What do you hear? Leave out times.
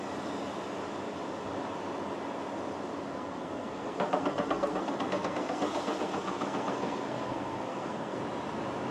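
Foundation drilling rig running steadily as it bores inside a steel pile casing, with water and mud churning out around the casing.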